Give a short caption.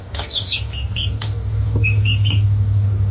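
Young chickens peeping, in repeated clusters of short high chirps all through, with occasional light clicks.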